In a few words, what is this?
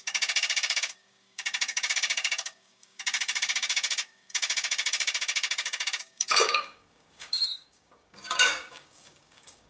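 cape chisel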